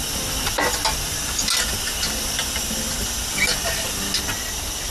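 A few light clicks and taps of tinplate toy-truck parts being handled and fitted together, the two sharpest about a second and just under two seconds in.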